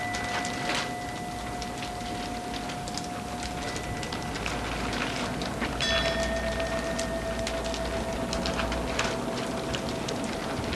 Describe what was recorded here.
During the winter the Samak-san temple is wrapped in large sheets of plastic to protect its aging wooden structure. The night wind moves the wind chimes that hang from the eaves of the main temple. Heavy vehicle sounds sometimes come up the valley from far below.